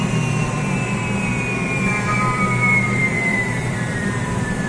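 CNC router spindle motor running at about 20,000 RPM: a quiet, high whine that slides slowly down in pitch over a low steady hum.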